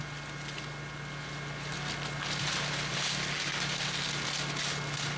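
Leaves and branches rustling and crackling as a person pushes through dense leafy brush, loudest from about two seconds in to about five and a half, over a steady low hum.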